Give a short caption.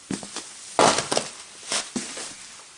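A sneaker sole stepping on and crushing small objects, among them a soft green jelly and a crunchy, crumbly food. It makes a run of separate squishes and crunches.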